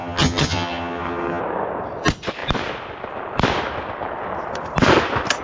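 Several shotguns firing at pheasants: about six sharp shots, some loud and close and others fainter from further off, each with a short echo. They include a quick pair about half a second in.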